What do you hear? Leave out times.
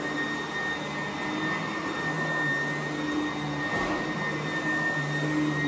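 Sanitaire upright vacuum running on carpet.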